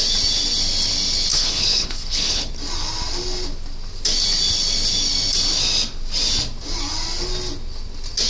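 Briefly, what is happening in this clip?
Banknote acceptor of an automatic payment machine drawing in 1,000-yen notes one after another: a mechanical whir in stretches broken by short pauses, with a few sharp clicks.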